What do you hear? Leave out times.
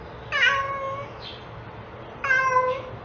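Mother cat meowing over and over to call her kittens.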